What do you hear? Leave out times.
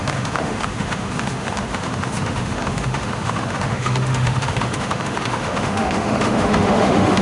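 Many horses' hooves clip-clopping on an asphalt road as a line of riders passes at a walk, a dense, steady patter of hoofbeats.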